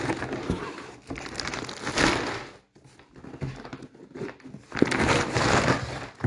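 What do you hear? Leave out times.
Black plastic parcel wrapping and packing tape being torn open and crumpled by hand: irregular crinkling and ripping.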